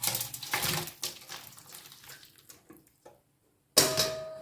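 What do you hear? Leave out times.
Cooked pork and cabbage being tipped and scraped from a wok into a stainless steel tray: soft clatter and sliding.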